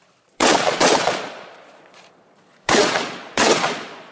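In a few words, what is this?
rifle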